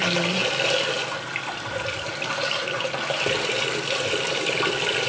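Steady rush of running water in a bathroom, with a thin whine held over it.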